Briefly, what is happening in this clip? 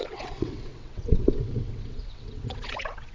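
Creek water splashing and sloshing as a hand-held freshwater drum is lowered into the water and released.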